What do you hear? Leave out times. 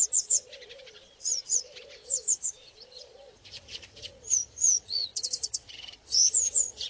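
Swamp flycatcher (Muscicapa aquatica) calling.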